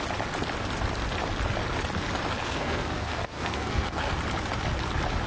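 Heavy rain falling steadily, an even hiss with no break except a brief dip about three and a half seconds in.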